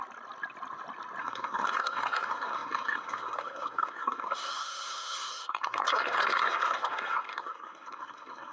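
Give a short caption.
Scuba diver breathing through a regulator underwater.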